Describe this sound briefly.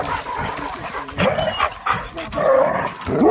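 Dogs, Hungarian vizslas among them, barking and yipping in rough play. Short, sharp barks come in quick runs.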